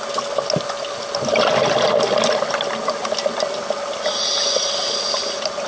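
A scuba diver breathing through a regulator, heard underwater. A gush of exhaled bubbles comes about one and a half seconds in and a thin hiss near the end, over a steady hum and scattered faint clicks.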